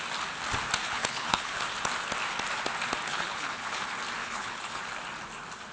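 Applause from a hall full of delegates, with a few sharp nearby claps standing out in the first half, fading away near the end.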